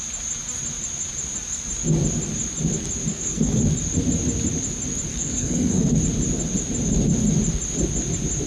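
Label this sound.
thunder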